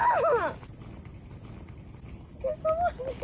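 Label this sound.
outdoor ambience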